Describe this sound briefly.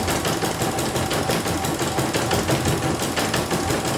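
CNY E900 computerized embroidery machine stitching a design.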